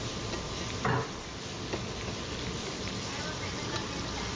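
Slices of meat frying in oil in a frying pan, a steady sizzling hiss as they are turned with tongs. A short, louder sound cuts in about a second in.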